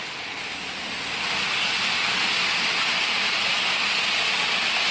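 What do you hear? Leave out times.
HO scale model freight train rolling along the track: a steady, hissing rattle of wheels on rail.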